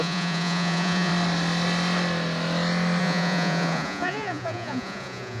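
Maruti Suzuki Vitara Brezza SUV's engine held at steady high revs as it drives through deep mud, the revs dropping about three and a half seconds in.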